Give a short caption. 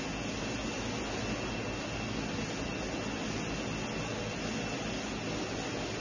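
Steady machine noise of a PET bottle sorting line running: conveyors and sorting machinery with a low hum.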